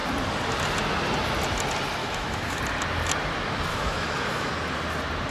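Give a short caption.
Bicycle riding outdoors: a steady rushing of wind and rolling tyres, with faint light ticks scattered through.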